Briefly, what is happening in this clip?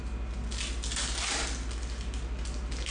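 Foil trading-card packs being torn open one after another.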